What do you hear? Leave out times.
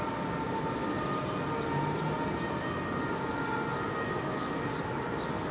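Steady distant city din heard from high above the rooftops, a low even rumble of far-off traffic.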